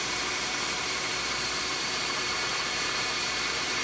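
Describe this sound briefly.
CNC milling machine spindle running with an end mill cutting into the BMW S50 cam tray, milling a new oil slot: a steady whine of several tones over a hiss.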